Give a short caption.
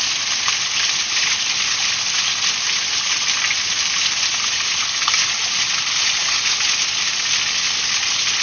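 A small waterfall splashing steadily onto rocks, an even rushing of water that does not change.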